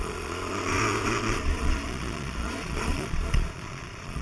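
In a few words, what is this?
dirt bike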